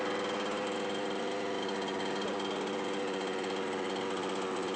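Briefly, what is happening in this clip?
Two-stroke gas engine of a Losi 5T 2.0 1/5-scale RC truck running at a steady idle through its current muffler, loud and even.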